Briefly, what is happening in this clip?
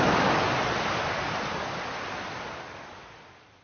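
Surf.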